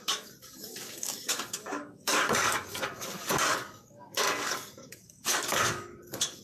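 Painted steel step ladder clanking and rattling as it is set against a corrugated sheet-iron wall and climbed: about eight separate metal knocks spread over several seconds.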